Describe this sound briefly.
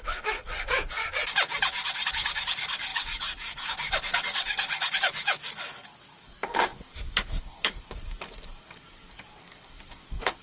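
Fine-toothed hand saw cutting through a wooden block in quick, steady back-and-forth strokes, rasping through the grain.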